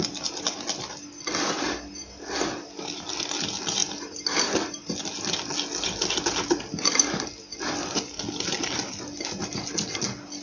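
Sponge-cake batter being beaten by hand in a glass bowl: irregular whisk strokes scraping and knocking against the glass, over a steady motor hum.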